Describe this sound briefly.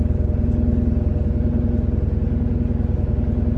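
Electrolux top-loading washing machine on its spin cycle, drum and agitator spinning a load of sneakers.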